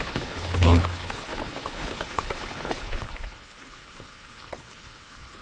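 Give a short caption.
Rain falling, with many small sharp ticks of drops striking.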